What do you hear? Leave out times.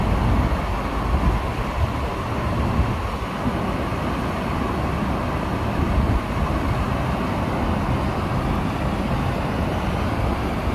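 Man-made waterfall cascading over rock steps.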